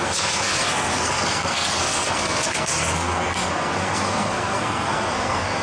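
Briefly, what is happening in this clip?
A page of a large printed book being turned by hand: paper rustling and sliding.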